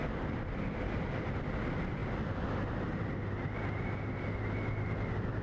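Benelli motorcycle engine running steadily at road speed, mixed with wind rushing past the microphone; the engine hum grows stronger about halfway through.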